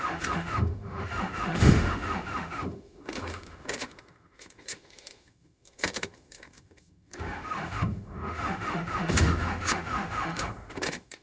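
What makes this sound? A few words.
engine starter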